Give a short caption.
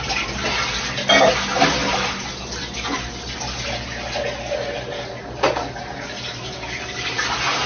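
Water running steadily.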